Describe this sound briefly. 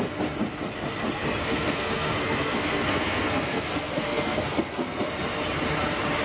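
Freight train of loaded cement tank wagons rolling past close by: steel wheels rumbling and clattering over the rails in a steady, loud run.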